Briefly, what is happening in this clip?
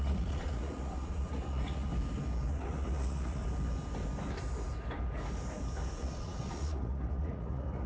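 R32 subway train running at speed over elevated bridge track, heard from inside the front car: a steady rumble of wheels on rail with a constant whine.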